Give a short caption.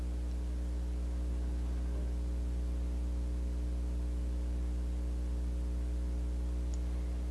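Steady low electrical mains hum, a constant buzz with a ladder of overtones and no other sound.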